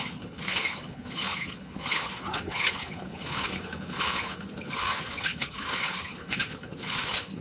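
Repeated back-and-forth scraping strokes of a hand tool on a hard surface, about one every 0.7 seconds, over a steady low machine hum.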